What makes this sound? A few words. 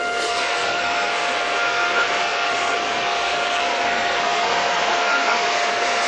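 blower fan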